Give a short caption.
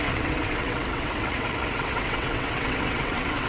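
Bus engine idling with a steady low rumble.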